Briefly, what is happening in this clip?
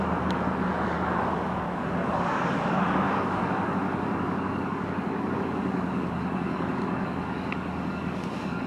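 Jet aircraft engines running on an airfield: a steady rush of engine noise.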